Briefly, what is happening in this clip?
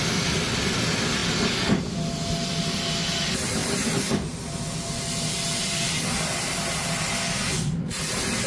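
Powermax 65 plasma cutter on a CNC table cutting the steel of a saw blade.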